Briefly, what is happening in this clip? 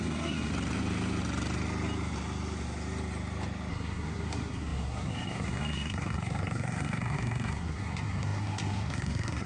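Worky Quad WX15 skid steer loader's engine running steadily.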